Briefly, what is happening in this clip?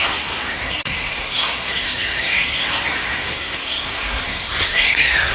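Small songbirds singing, a string of short chirps and whistles, with a low rumble on the microphone now and then.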